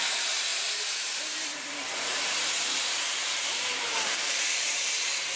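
4-8-2 steam locomotive venting steam from low at its front by the cylinders, a loud steady hiss that eases slightly about one and a half seconds in.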